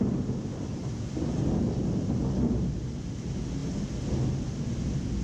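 Thunder rumbling low and rolling, swelling and easing several times, over the steady hiss of heavy rain.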